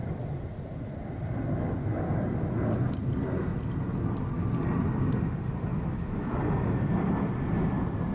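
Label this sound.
wind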